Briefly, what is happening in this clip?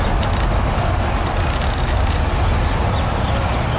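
Outdoor background noise with a steady low rumble, and a few short, high bird chirps.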